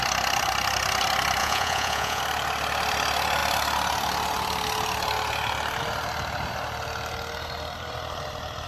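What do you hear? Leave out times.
Massey Ferguson 240 tractor's three-cylinder diesel engine running steadily under load while pulling a disc harrow.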